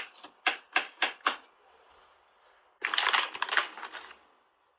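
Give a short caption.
A knife cutting through the crisp baked vermicelli topping of a dessert in a glass baking dish.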